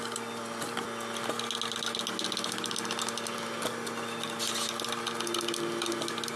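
Hand screwdriver driving a screw through a metal drawer slide into a wooden drawer panel, giving a rapid run of small clicks and ticks that is busiest in the first half.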